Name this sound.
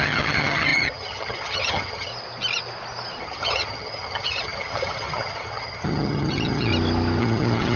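surf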